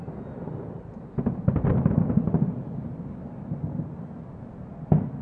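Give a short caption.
Distant fireworks shells bursting.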